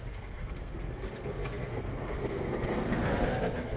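Mountain bike tyres rolling over a dry dirt trail, with a steady low rumble and a few short rattles from the bike; the noise swells about three seconds in.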